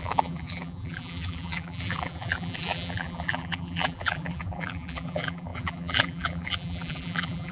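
A Boston terrier crunching and chewing chunks of ice, giving a quick, irregular run of sharp cracks and crunches.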